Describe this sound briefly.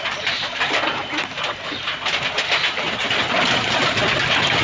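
Guinea pigs and a rabbit gnawing and chewing at a cob of food.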